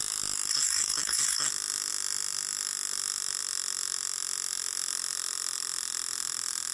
bonifazius, bürknerstr. - klappbarer reisewecker, klein
18.11.2008 19:50 alter reisewecker klein, zweifach faltbar / old travel clock, foldable
Berlin, Deutschland, 18 November, 18:25